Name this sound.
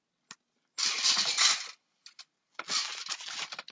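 balloon pump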